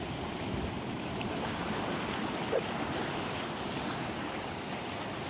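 Sea surf breaking and washing over rocks, a steady rush of waves. A single short blip about two and a half seconds in.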